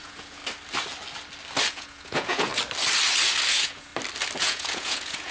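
Wrapping paper crackling, crumpling and tearing as a present is unwrapped, in irregular bursts with a longer, louder stretch of rustling a little past halfway.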